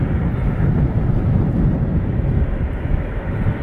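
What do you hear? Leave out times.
Jet airliner engines making a deep, steady rumble.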